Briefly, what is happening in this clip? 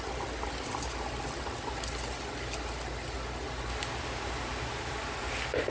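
Dry basmati rice poured into a pan of broth, with faint pattering over a steady low kitchen hum.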